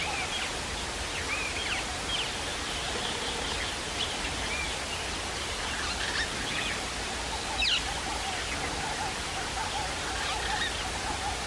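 Wild birds calling with many short, high chirps, and one louder call sweeping downward about seven seconds in, over a steady background hiss.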